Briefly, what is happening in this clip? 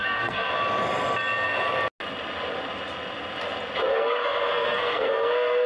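Lionel Reading T1 O-gauge model steam locomotive, fitted with a DC motor, running along the track with a steady mechanical whir and wheel noise. After a brief dropout.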